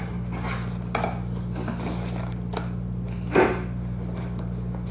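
Gear being handled on a wooden table and in a fabric backpack: a few sharp knocks with soft rustling between, the loudest knock about three and a half seconds in, over a faint steady electrical hum.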